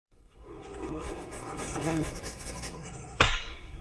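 A fly buzzing, its drone wavering in pitch and loudness, cut by a single sharp smack about three and a half seconds in.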